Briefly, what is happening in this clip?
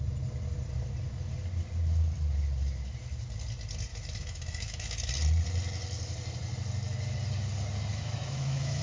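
1967 Dodge Dart GT's 440 big-block V8 running through headers, a 3-inch X-pipe exhaust with turndowns and Flowtech Afterburner welded mufflers: a steady idle.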